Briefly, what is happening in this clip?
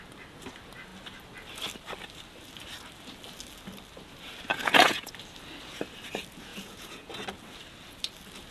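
Split firewood logs knocking and clattering as they are laid into the small iron firebox of a brick smokehouse, in a few sharp knocks with rustling and scuffing between.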